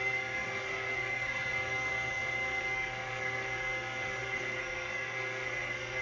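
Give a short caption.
Harig EZ Surf II CNC surface grinder running.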